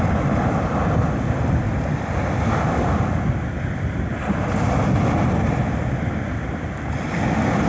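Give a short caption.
Small waves breaking and washing up a sandy beach.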